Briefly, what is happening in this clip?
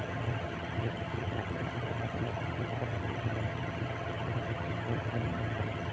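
Steady low hum of running kitchen equipment.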